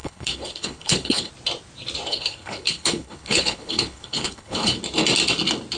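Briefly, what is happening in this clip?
Doorknob and latch hardware being handled and fitted: irregular metal clicks, rattles and short scrapes.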